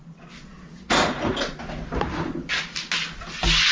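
Kitchen handling sounds of a metal colander of mashed grapes set on a glass bowl: a sudden loud knock about a second in, small clicks and scrapes, and another knock a little before the end as the colander is shifted on the bowl.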